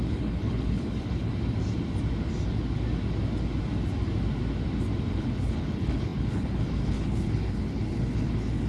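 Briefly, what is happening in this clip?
Steady low rumble of engine and airflow noise inside the cabin of a Boeing 737-800 airliner in flight, heard from a first-class window seat.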